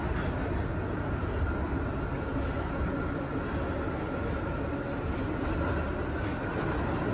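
R62A subway car running at speed, heard from inside the car: a steady rumble of wheels on the rails with a faint, steady whine above it.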